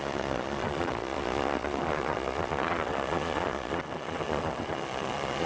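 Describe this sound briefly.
Motor scooter engine running at road speed, with wind rushing over the microphone and the sound of other traffic on the road.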